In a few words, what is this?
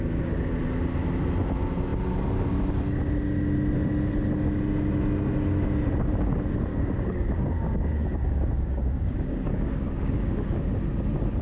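vehicle engine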